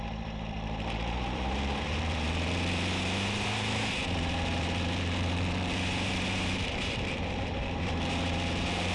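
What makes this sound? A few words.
motorcycle engine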